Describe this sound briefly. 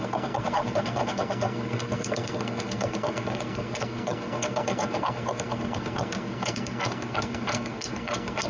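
Utility knife blade scraping the metal end of a AA Ni-MH battery.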